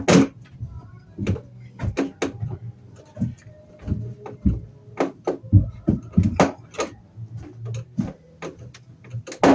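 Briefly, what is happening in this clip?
Irregular clicks and taps of a screwdriver and copper wire against a metal breaker panel while a neutral wire is seated and its terminal screw tightened.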